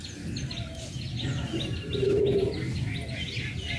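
Small birds chirping over and over in the background, with a brief louder low sound about two seconds in.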